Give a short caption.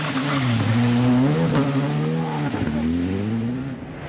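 Škoda Fabia rally car's turbocharged four-cylinder engine passing at speed on a gravel stage, its revs rising and falling several times through gear changes over a rush of tyre and gravel noise.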